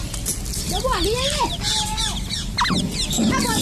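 Grey francolin giving faint soft calls: a few short notes that rise and fall in pitch, followed by quicker, steeper notes near the end.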